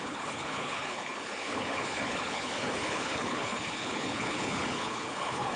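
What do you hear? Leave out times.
Steady rumble of passing vehicles, with no single event standing out.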